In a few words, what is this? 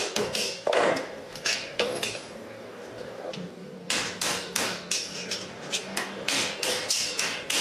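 hammer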